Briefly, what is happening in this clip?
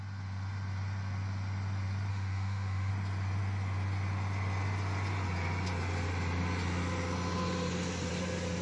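Tractor diesel engine running steadily under way.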